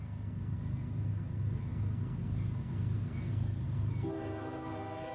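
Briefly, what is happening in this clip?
CSX diesel freight locomotive sounding its horn in four blasts, the first shorter than the other three, over the drone of its engine.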